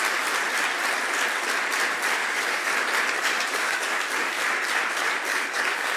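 Audience applauding: many hands clapping at once, holding steady throughout.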